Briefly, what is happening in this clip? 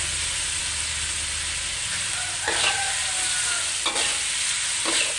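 Boiled tuna pieces sizzling in fried spice paste in a wok.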